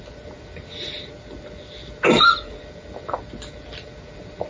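A man gives one short cough about two seconds in, his throat irritated by a hit of concentrate vapour from an e-nail.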